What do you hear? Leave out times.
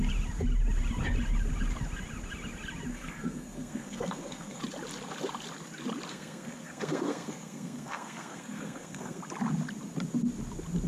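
Scattered knocks and taps on a Hobie kayak's plastic hull and fishing gear as an angler fights a redfish on rod and reel.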